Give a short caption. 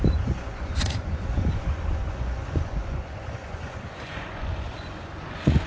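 Wind buffeting the microphone in gusts.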